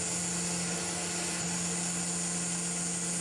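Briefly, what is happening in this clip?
CNC machine milling brass: a steady mix of spindle and cutting whine with several held tones.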